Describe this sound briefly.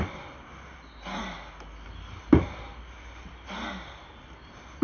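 A 24 kg kettlebell being jerked one-armed without a break.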